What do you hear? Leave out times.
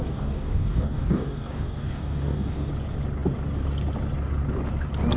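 Small fishing boat at sea: a steady low motor hum with wind and water noise.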